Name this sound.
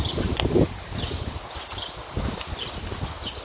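handling noise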